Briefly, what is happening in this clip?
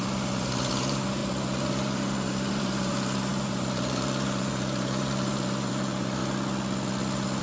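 Old Ford tractor engine running steadily under way, heard close up from the tractor itself.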